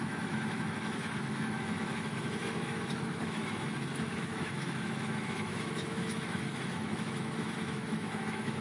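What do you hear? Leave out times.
John Deere 3520 sugar cane harvester running at work: a loud, steady machine drone with a constant higher whine over it, unchanging throughout.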